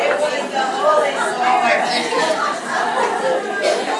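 Indistinct chatter: several voices talking at once, with no single clear speaker.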